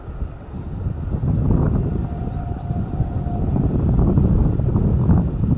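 Electric multiple unit (EMU) local train running away along the track: a low rumble that builds about a second in and stays strong, with a brief faint steady whine a little past two seconds in.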